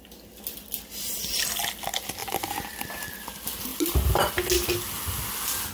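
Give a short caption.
Crab leg shells being snapped and picked apart by hand, a string of sharp cracks and clicks. In the later part a bottle of Coca-Cola is handled and poured into a glass, with a fizzing, splashing hiss.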